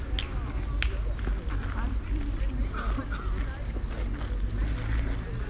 Paul-Linke-Ufer, Kreuzberg, Berlin - boule player
boule player's place at Paul-Linke-Ufer, alongside Landwehrkanal. it's the first spring day, sunny and warm, everybody seems to be out.
(geek note: SD702 DAP4060 binaural)